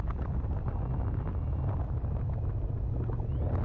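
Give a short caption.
Wind buffeting the microphone, under the thin whine of a Carbon-Z Cessna 150 radio-controlled model plane's electric motor.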